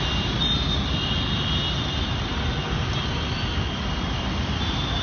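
Steady din of mixed city road traffic at a busy intersection: engines of cars, buses, motorbikes and auto-rickshaws running together in an even, low rumble, with a few faint, thin high tones above it.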